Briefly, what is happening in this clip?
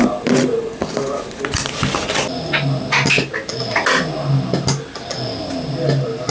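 Clicks and knocks of breast-pump parts being handled.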